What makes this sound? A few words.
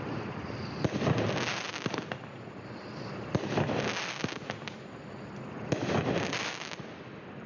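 fireworks cake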